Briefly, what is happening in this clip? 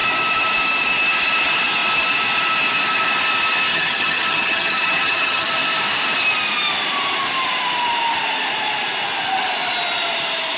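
Rolls-Royce RB211-524GT turbofan on a Boeing 747-400 running loudly at raised power during a ground engine run for an air-flow test, a steady high whine over the roar.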